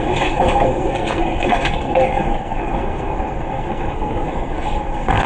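Goat meat being scraped with a spoon out of a metal bowl into a cooking pot: a few faint scrapes and knocks over a steady hum, with a louder metal clatter near the end.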